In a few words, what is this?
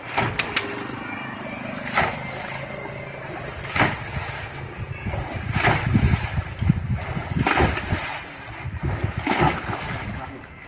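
water splashing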